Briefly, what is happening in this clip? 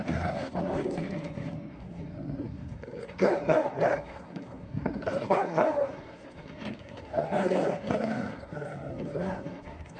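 Newfoundland dogs play-fighting, giving short growls and barks.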